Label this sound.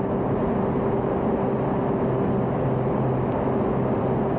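rumble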